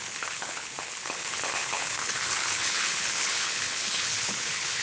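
Chopped onion and garlic sizzling in hot olive oil in a frying pan, with scattered crackles as the onion lands and a spatula stirring it. The sizzle grows a little louder about two seconds in.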